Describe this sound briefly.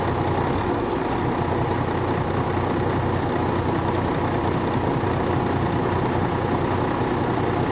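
Detroit Diesel Series 60 diesel engine of a 2002 MCI D4000 coach, heard from on board, running steadily.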